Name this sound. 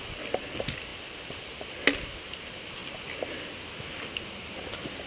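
footsteps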